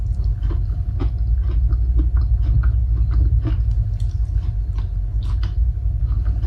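A person chewing and biting food close to the microphone: small moist crunches and mouth clicks at an irregular pace, about two a second, over a steady low hum.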